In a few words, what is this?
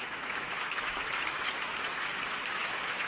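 audience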